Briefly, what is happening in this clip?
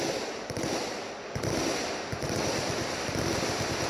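Many machine guns firing at once in continuous, overlapping fire.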